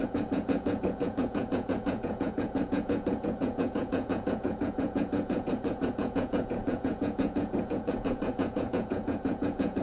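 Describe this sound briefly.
Brother SE600 embroidery machine stitching out a design, its needle mechanism running in a fast, steady, even rhythm of strokes, fairly loud.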